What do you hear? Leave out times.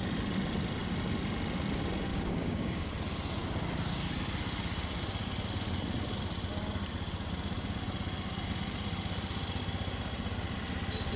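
Motor scooters riding along a road: steady engine and road noise.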